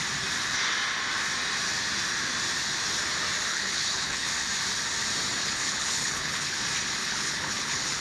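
Steady hiss of a high-pressure water jet spraying onto steel tubes.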